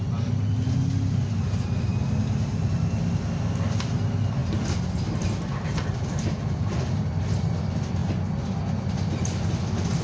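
A Stagecoach Newcastle bus heard from inside, its engine and drivetrain running steadily as it drives along, with a low rumble, a faint rising whine and occasional short rattles.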